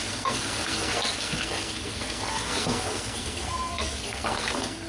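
Spiced beef curry with tomatoes and yogurt sizzling as it fries in a pot, being stirred, with a few sharp clicks of the spoon against the pot. It is the frying-down stage of a kala bhuna, with the meat half cooked.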